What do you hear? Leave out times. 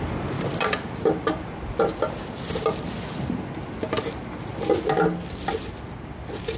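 Plastic parts of a Black & Decker juice extractor being handled: about a dozen sharp clicks and knocks, some in quick pairs, over a steady background hiss. The motor is not running.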